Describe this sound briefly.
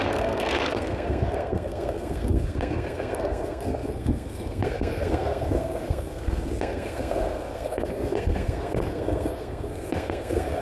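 Firework fountain spraying sparks.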